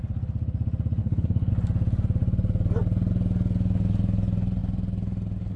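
Small gas engine of a golf-cart-style utility cart running steadily as it drives, with an even, rapid pulsing. A rattle comes from ice on top of the cart's canopy.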